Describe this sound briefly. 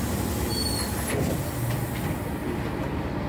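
Renault Citybus 12M city bus heard from the passenger saloon.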